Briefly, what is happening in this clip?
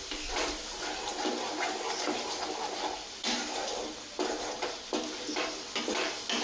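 Wooden spatula stirring and scraping thick masala, with yogurt just added, in a black kadai.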